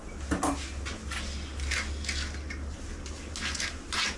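Grooming scissors snipping through a cavoodle's fur, a few irregular snips, over a low steady hum.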